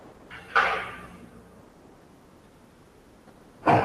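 Mostly quiet room tone over a video-call line, broken by one short burst of noise about a second in that fades within half a second, and a brief sharp sound just before the end.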